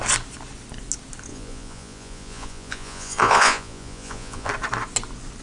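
Small metal clicks and scrapes of a lock pick and tension wrench being moved and reset in the keyway of an Ingersoll 10-lever lock core. A short cluster of louder metallic clicks comes a little past halfway, and a softer one about a second later.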